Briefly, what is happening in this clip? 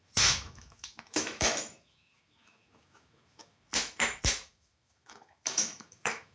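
Hammerstone striking the edge of a Georgetown flint biface, knocking off flakes by direct percussion.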